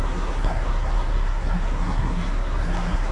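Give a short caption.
Heavy truck diesel engine idling steadily, a constant low rumble heard from inside the cab.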